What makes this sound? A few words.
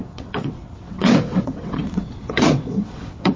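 handling noise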